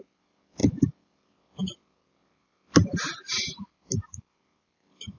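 Computer mouse and keyboard clicks from someone working in 3D modelling software: a few scattered single clicks, with a quick cluster about three seconds in.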